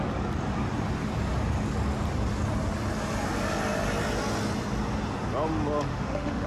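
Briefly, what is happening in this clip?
Steady city street traffic noise.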